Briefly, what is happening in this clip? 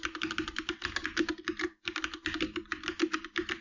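Typing on a GMMK TKL mechanical keyboard with Gateron Red linear switches.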